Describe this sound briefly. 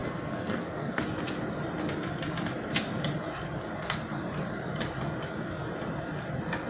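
HO scale 2-8-0 steam locomotive model with a Soundtraxx Tsunami2 sound decoder running on the layout: a steady hiss from its speaker with sharp clicks at irregular spacing.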